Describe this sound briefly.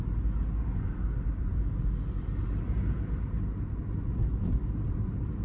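Opel Astra H driving along, a steady rumble of engine and tyre noise with no marked changes in speed.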